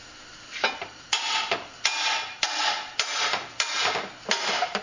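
Hammer driving frictionless bushings into the bushing bore of a steel GM stock lower control arm. About seven blows, a little over half a second apart, each ringing briefly.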